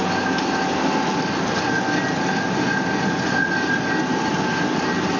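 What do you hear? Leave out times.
LFQ film slitting and rewinding machine running at speed, its rollers and shafts turning with a loud, steady mechanical noise and a faint steady high whine.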